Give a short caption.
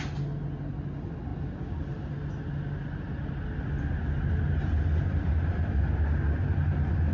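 Running noise inside a Bombardier Innovia Metro 300 light-metro car as the train leaves a station.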